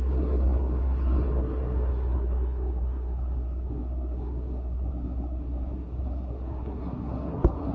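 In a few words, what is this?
truck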